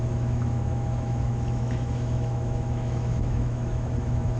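A boat motor running steadily, a low, even hum.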